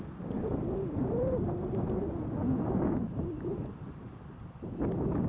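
Wind buffeting the microphone as a loud low rumble that swells about half a second in and again near the end, with a drawn-out wavering voice over it for a few seconds.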